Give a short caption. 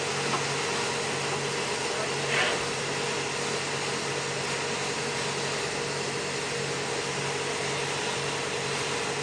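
Machinery running with a steady low hum and a slight regular pulsing, and a couple of faint clinks from work at the tank.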